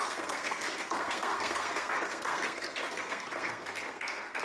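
Audience applauding, with dense clapping that begins to fade near the end.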